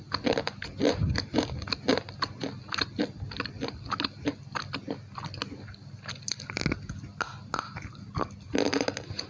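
Close-miked crunching and chewing of slate pencil in the mouth: a steady run of sharp crunches, busiest a little past halfway and again near the end.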